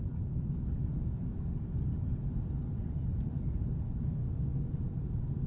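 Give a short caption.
Steady low rumble inside the cabin of an Airbus A330 airliner on approach, the noise of its engines and the air rushing past the fuselage, heard from a window seat beside the wing.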